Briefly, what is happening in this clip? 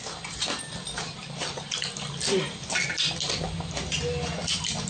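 Wet eating sounds of rice and egg curry being mixed by hand and chewed: short smacking and clicking mouth noises.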